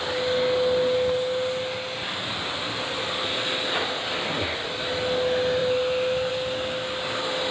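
Wet-and-dry vacuum cleaner running steadily while cleaning a fabric surface, with a high whine that drops away for a few seconds in the middle and comes back.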